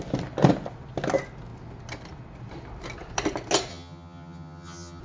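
Short metallic clinks and clanks of a 13 mm socket and wrench on a brake bolt as the bolt is started. They come in two clusters: one in the first second and a half, another about three and a half seconds in.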